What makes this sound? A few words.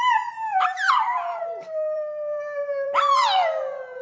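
dog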